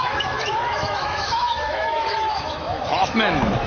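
Live basketball game sounds: a ball bouncing on the court, short high sneaker squeaks on the floor, and a steady murmur of crowd chatter.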